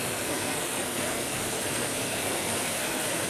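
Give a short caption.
Heavy rain pouring down steadily.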